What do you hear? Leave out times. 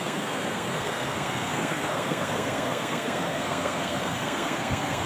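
Mountain stream rushing over boulders, with a waterfall pouring behind it: a steady, even rush of white water.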